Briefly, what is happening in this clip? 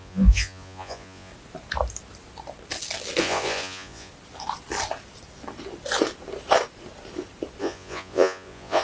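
Close-miked eating of a sugar-dusted, cream-filled flaky pastry horn: crisp crunches and crackles as the layers are bitten.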